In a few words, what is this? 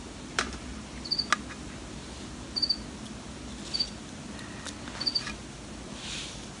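cricket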